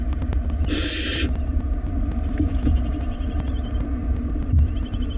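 Barn owl nestling giving a single hissing call, about half a second long, about a second in. Soft knocks from the chicks shifting in the nest box, with a louder thump near the end.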